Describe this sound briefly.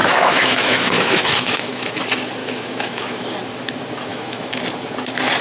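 Soft rustling and crinkling of a rolled diamond painting canvas and its paper release sheet being handled and unrolled by hand, with scattered light clicks.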